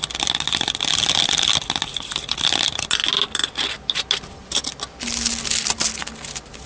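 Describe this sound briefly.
A stick scraping round the inside of a thin plastic cup as a clear liquid is stirred.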